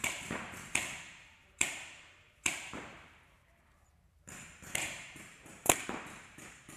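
Paintball markers firing during play, a string of sharp pops each trailed by echo from the big indoor hall: a first flurry, a pause of about a second and a half, then a second, quicker flurry.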